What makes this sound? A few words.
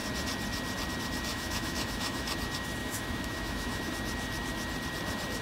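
pencil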